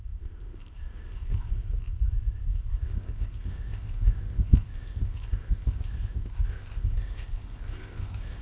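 Wind buffeting the microphone on a road bicycle under way, a heavy rumble with road noise and scattered clicks and knocks.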